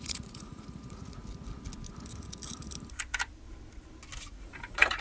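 Scattered light clicks and rustles of hands pulling a thin twisted wire tie free from a small diecast model car and handling the car, with a few sharper ticks near the end.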